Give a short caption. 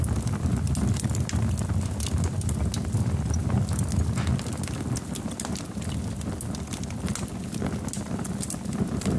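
Wood fire burning in a fireplace: a low steady rumble with frequent, irregular crackles and pops from the burning logs and embers.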